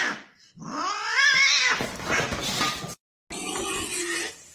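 Cat meowing in long, drawn-out cries that rise and fall in pitch, two in a row, followed by a rougher, noisier stretch and a brief break. These are the cat cries played to see whether a pet cat comes running.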